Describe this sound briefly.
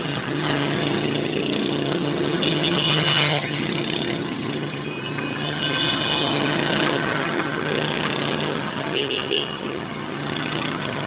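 City street traffic: cars driving past, with several short car horn toots.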